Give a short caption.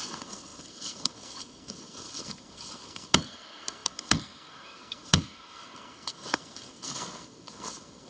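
Felling wedges being pounded into the cut of a hickory tree, a sharp striking knock at each blow.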